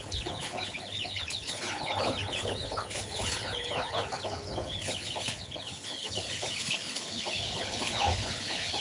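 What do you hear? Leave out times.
Chickens clucking, over a constant stream of quick, high chick peeps.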